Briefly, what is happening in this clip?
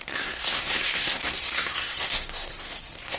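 Foil wrappers of 2020 Bowman Jumbo card packs crinkling and tearing as packs are ripped open by hand.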